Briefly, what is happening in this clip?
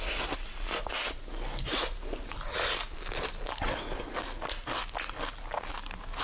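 Hard ice frozen with basil seeds being chewed and crunched between the teeth: a dense, continuous run of cracks and crackles.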